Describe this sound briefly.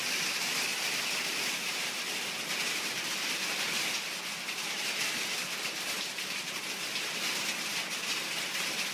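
Heavy rain and hail beating on a shed roof: a loud, steady rush made of countless small hits.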